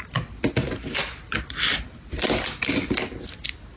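Small clicks, taps and short scrapes of nail-stamping tools working a metal stamping plate: white polish being worked on the plate and picked up with a silicone stamper. A run of them, busiest about two seconds in.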